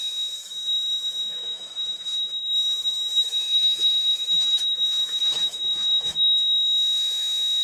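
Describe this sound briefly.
A steady, high whistle, the low-pressure warning whistle of a compressed-air breathing apparatus, signalling that the cylinder is running low.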